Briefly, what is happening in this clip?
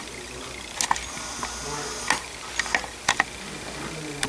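Scattered, irregular light clicks and taps.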